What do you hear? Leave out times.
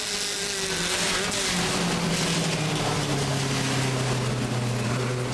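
Alfa Romeo 1750 GTV's twin-cam four-cylinder engine at racing revs, heard from inside the cabin.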